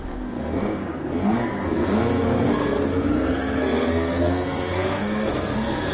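Small two-stroke petrol engines of 1:5 scale RC rally cars revving, their buzzing note rising and falling again and again as the cars speed up and slow down. A steady low hum runs underneath.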